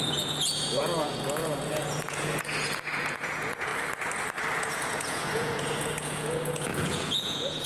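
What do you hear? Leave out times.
Table tennis balls ticking irregularly off tables and rackets in a sports hall, over a steady low hum and background voices.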